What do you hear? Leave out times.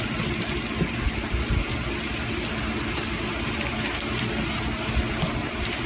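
Browned ground beef sizzling in a frying pan while taco sauce is stirred into it with a wooden spoon. There is a steady sizzle with small scattered ticks and scrapes.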